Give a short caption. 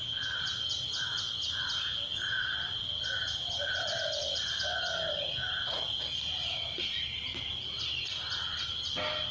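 Crickets trilling in one steady, high-pitched tone.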